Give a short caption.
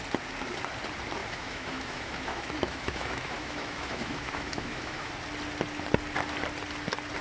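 Steady rushing of a muddy river in flood, swollen after heavy rains, with scattered light ticks over it.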